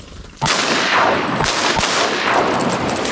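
Three shotgun shots over the marsh, the first about half a second in and the next two close together about a second later, followed by splashing on the water.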